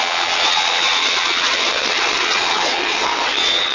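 Large audience applauding and cheering, with a high steady tone rising above it about a second in and again near the end.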